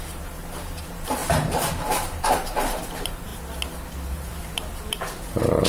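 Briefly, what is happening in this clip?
Small sharp clicks, taps and rustling as batteries and a battery sled are handled and fitted into a vape mod.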